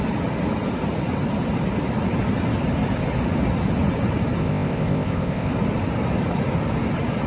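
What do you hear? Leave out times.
Ocean surf: waves breaking offshore in a steady low rush, with shallow water washing over the sand around the rocks.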